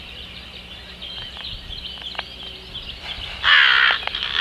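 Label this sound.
crow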